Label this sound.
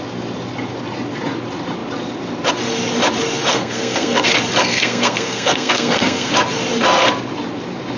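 printer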